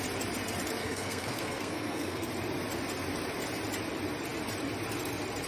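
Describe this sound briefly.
Spiral automatic stone bead milling machine running steadily as a wet grinding mix: water running and stone beads rattling and clicking, with the machine's drive running beneath.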